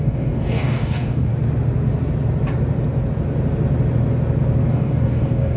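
Steady low machine hum, with a brief rustle about half a second in and one sharp clink near the end as a glass espresso shot glass is set down on the espresso machine's metal drip tray.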